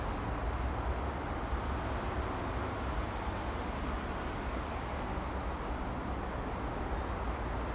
Contención Island Day 37 outer south - Walking to the sounds of Contención Island Day 37 Wednesday February 10th
The Poplars The High Street The Great North Road
Walkers
runners
cyclists
in the snow
Gulls stand on the frozen lake
to lift
and move
to the prospect of food
Carefully balancing his cappuccino
a young man squats
to heel the lake ice
England, United Kingdom